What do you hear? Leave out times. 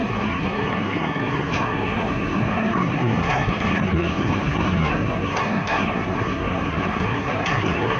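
Tractor diesel engine running steadily while it powers a hydraulic sugarcane grab loader.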